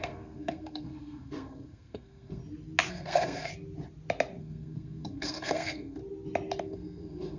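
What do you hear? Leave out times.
White plastic measuring spoon scraping and tapping against a can of baking powder as a teaspoon is scooped and leveled off: a handful of short scrapes and light clicks at uneven intervals.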